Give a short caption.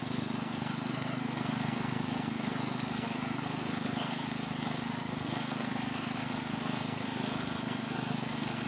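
Small engine of a ride-on miniature locomotive running steadily as the locomotive travels along the track.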